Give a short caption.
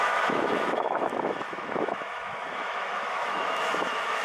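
Diesel locomotive engine of Illinois Central #9571 running steadily as the locomotive moves slowly along the track.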